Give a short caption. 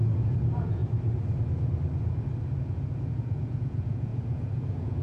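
A 2011 NABI 40-SFW transit bus's Cummins ISL9 diesel engine running under way, heard from aboard the bus.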